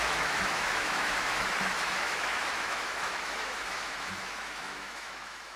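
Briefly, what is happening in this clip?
Concert audience applauding.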